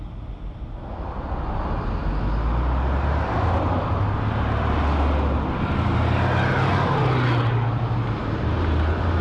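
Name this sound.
truck traffic, siren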